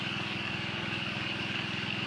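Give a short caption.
Small gasoline engine of a water pump running steadily at a constant speed, feeding a high banker, with water rushing down the high banker's sluice.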